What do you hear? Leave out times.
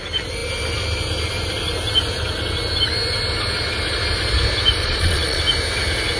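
Outdoor riverside ambience: a low rumble of wind on the microphone and small birds chirping now and then, with a faint steady high whine throughout.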